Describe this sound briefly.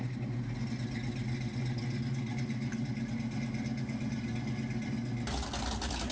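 Late-1960s Ford Mustang's V8 idling steadily, with several short louder bursts.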